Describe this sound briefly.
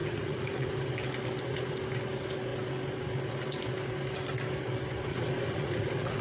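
Hot oil sizzling under a low steady hum.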